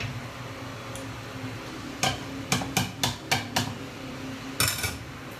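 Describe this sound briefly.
Metal utensils clinking against a wok and a plastic cup as boiled red chillies are scooped out with a wire strainer and spoon.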